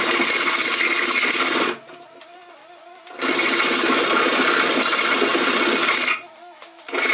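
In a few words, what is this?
hand file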